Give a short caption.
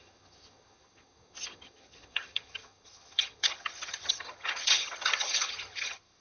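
Clear plastic film being peeled off a set coconut filling, crinkling and crackling with sharp clicks.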